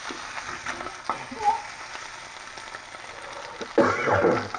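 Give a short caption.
Slices of SPAM sizzling and popping in a cast-iron skillet, with a metal spatula knocking and scraping against the pan as the slices are turned.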